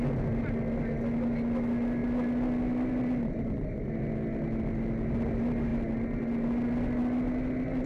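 Peugeot 206 GTi rally car's four-cylinder engine running hard under load, heard from inside the cabin over the rumble of the tyres on gravel. The engine note climbs slowly and drops back about three seconds in, then climbs and drops again near the end.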